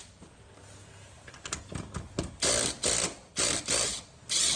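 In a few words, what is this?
impact wrench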